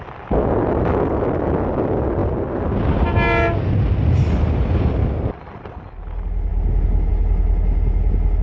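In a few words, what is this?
diesel locomotive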